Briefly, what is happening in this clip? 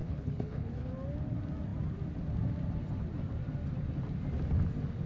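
Car driving in the rain, heard from inside the cabin: a steady low rumble of engine and road noise.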